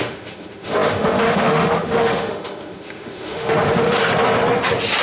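Two drawn-out scraping, rubbing sounds, each lasting about a second and a half, of sprayer parts and hose being handled and slid against each other during assembly.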